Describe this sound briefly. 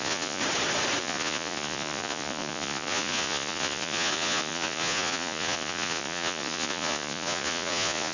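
Heavy rain falling steadily, a dense even noise.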